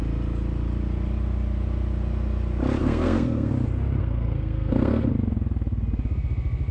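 Honda ATV's single-cylinder engine running steadily as the quad rides along a sandy trail, with two short bursts of rushing noise about two and a half and four and a half seconds in. Near the end the engine note starts to pulse.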